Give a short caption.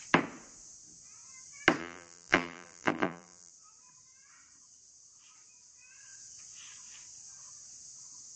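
Hand tool striking wood in carpentry work.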